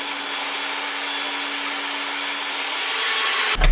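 Benchtop drill press running, its motor giving a steady hum under an even hiss while it drills small holes in an aluminium angle; the sound breaks off just before the end.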